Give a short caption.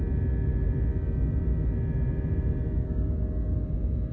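Airliner engines at takeoff power, heard from inside the cabin: a loud, steady rumble with several steady whining tones over it.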